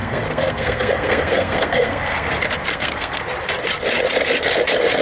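Hand saw cutting through a bamboo pole, rasping back-and-forth strokes that quicken about halfway through.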